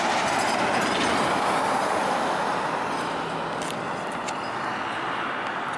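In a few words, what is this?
truck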